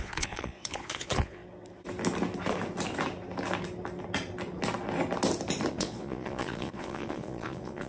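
Light, irregular clicks and rattles of small items being handled in a small backpack, over a faint steady hum. A few louder knocks near the start, from the camera being handled.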